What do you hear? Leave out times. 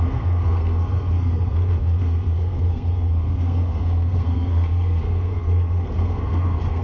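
Steady low rumble of a moving vehicle heard from the vehicle itself as it drives along a paved road: engine drone and road noise.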